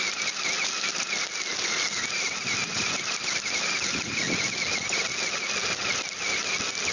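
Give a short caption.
RC crawler's motor and gears whining as it drives, the pitch wavering with throttle, over the crunch and rattle of its tyres and chassis on gravel.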